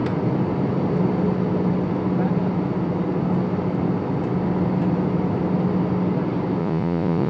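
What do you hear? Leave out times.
Airliner cabin noise: the steady roar of the jet engines and the airflow over the fuselage, with a constant low hum.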